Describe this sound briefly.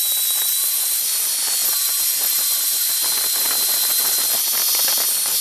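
Handheld angle grinder running with its abrasive disc pressed against the rusty steel blade of an antique meat cleaver, grinding off the rust.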